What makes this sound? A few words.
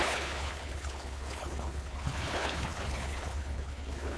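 waves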